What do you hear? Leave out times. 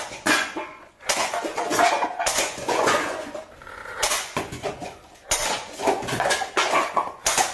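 Irregular clattering and knocking of hard objects.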